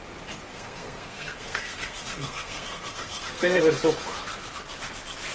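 Duvet and bedclothes rustling and rubbing as people shift in bed, with one short vocal sound from a person a little past the middle.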